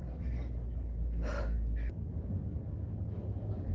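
A woman's single loud, breathy gasp or exhale about one and a half seconds in, with a shorter breath shortly after, over a low rumble of movement close to the microphone.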